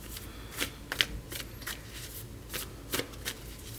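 A deck of tarot cards being shuffled by hand: an irregular run of short card slaps and flicks.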